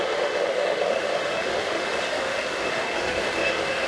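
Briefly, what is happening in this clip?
O-scale model train rolling past on its track: a steady rumble of wheels on rail, with a faint, steady high-pitched whine over it.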